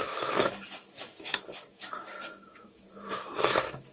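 Close-up eating sounds: noodles with sauce being slurped off a spoon twice, once right at the start and again about three and a half seconds in, with small mouth and cutlery clicks between.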